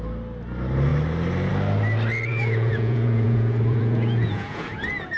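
Coach bus's diesel engine revving up and holding at a steady high speed for several seconds, then dropping away about four and a half seconds in, while bystanders shout over it.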